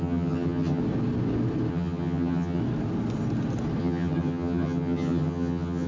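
Steady cabin noise of an Airbus A310-300 in descent: a low engine-and-airflow rumble from a seat over the wing, with a faint steady hum.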